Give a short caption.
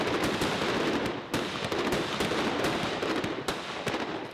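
Fireworks going off.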